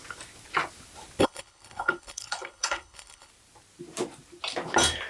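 Scattered faint clicks and light taps of hands handling a thin wire and small tools at a workbench, a little denser and louder about four and a half seconds in.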